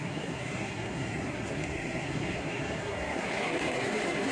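Steady rumble of a moving vehicle heard from inside it, with a constant low hum, growing louder about three and a half seconds in.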